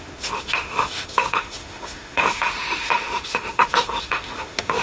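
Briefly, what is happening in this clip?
A stone pestle knocking on a shil grinding stone as garlic cloves are crushed: many sharp, irregular knocks.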